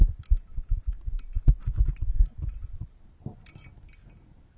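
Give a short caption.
Climbing gear clinking and jangling on a climber's harness, mixed with knocks, scrapes and bumps against the rock close to the microphone. The noise comes in irregular flurries.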